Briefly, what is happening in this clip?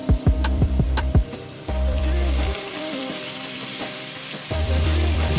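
Carrot sticks, almonds and bacon sizzling in hot oil in a nonstick frying pan, stirred with a wooden spatula and a metal spoon that click and scrape against the pan.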